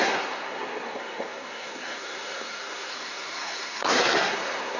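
Two aerial firework shells bursting about four seconds apart. Each is a sharp, loud bang that trails off over a second or so.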